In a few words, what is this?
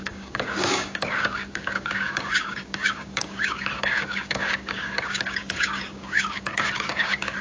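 coffee pouring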